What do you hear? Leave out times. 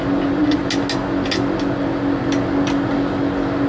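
Light plastic clicks and taps from stand fan parts being handled and fitted together, a few in quick succession.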